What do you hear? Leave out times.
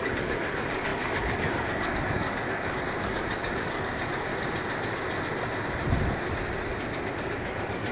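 Coal mine belt conveyor running steadily: a dense, even mechanical noise of the belt travelling over its steel idler rollers.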